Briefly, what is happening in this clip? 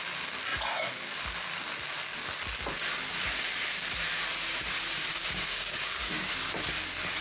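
Minced meat and red kidney beans sizzling in a stainless steel pan while a wooden spoon stirs them, with scattered scrapes and knocks of the spoon against the pan.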